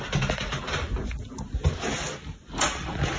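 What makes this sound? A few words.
footsteps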